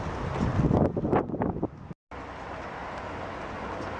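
Outdoor wind buffeting the camera microphone as a steady low rush, with stronger gusts about a second in. The sound cuts off abruptly for a moment a little after two seconds, then the steadier wind noise resumes.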